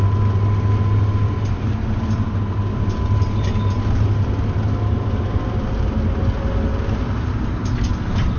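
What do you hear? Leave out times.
Scania OmniLink city bus driving: a steady low engine drone with thin whines that slowly rise and fall as it speeds up and slows.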